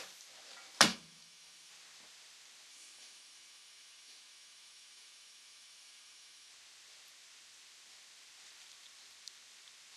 Begin avondklok210123 21h00
The beginning of the Corona curfew at 21h00, as recorded in the city of Groningen (Tuinbouwdwarsstraat/Klein Vaticaan) at the 21st of January 2021.
Het begin van de Corona-avondklok om 21:00, opgenomen in de stad Groningen (Tuinbouwdwarsstraat/Klein Vaticaan) op 21 januari 2021.
openen, veldopname, door, clock, bell, sluiten, curfew, deur, kerkklok, klein-vaticaan, corona-time, close, klok, time, avond, avondklok, coronatijd, groningen, field-recording, evening, open, church-bell, corona, tijd